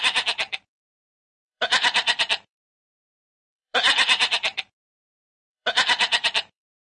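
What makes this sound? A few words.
goat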